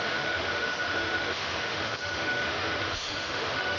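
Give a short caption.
Hinge edge polishing machine running: a steady mechanical grinding noise with a constant high whine, broken by irregular metallic clinks of steel hinges.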